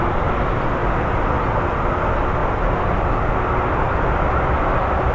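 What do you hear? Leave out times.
Steady rumble and roar of an Airbus A350-941's twin Rolls-Royce Trent XWB turbofan engines during departure.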